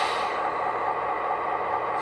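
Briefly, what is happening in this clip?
Soundtraxx Tsunami 2 sound decoder in an HO-scale Athearn Genesis MP15AC playing an EMD diesel engine running steadily at idle through small cube speakers.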